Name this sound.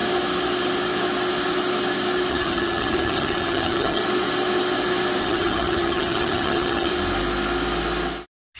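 power tools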